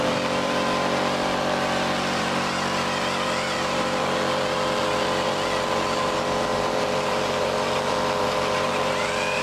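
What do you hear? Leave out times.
Air-powered orbital polisher with a foam pad running steadily on a motorcycle fairing, a constant machine whine over a hiss of air.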